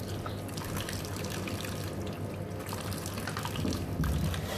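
Tap water running into a steel sink over carrots as hands rub and rinse them, with a couple of light knocks about three and a half to four seconds in.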